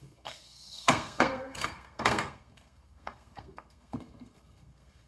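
Metal baking sheet of freshly baked cookies set down with three loud clanks about half a second in, some ringing after them, then a few lighter knocks.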